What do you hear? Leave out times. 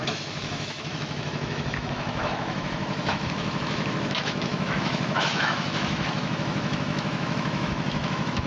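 Machinery running with a steady hum, with scattered knocks and clatter of metal handling.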